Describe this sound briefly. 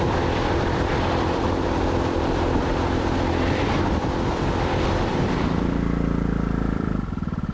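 Motorcycle engine running under way.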